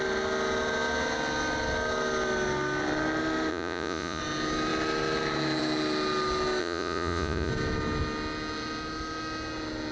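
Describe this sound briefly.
Nitro RC helicopter (JR Vibe 55 with an OS glow engine) in flight: the high-revving glow engine and rotor whine run steadily, the pitch wavering up and down and the loudness swelling and fading as it manoeuvres through the air.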